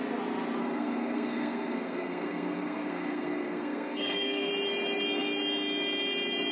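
Steady drone of factory machinery. About four seconds in, a louder machine noise with several high, steady whines cuts in abruptly.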